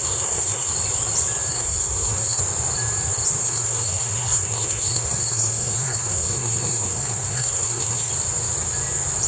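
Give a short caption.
Insect chorus: a steady high-pitched trill running without a break, with scattered faint clicks.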